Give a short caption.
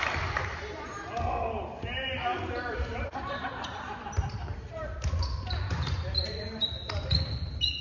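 Indoor volleyball rally sounds: sharp thuds of the ball being struck and bouncing on the hardwood gym floor at irregular moments, with players shouting and calling to each other, all echoing in the large hall.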